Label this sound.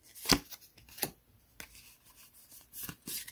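card pack wrapper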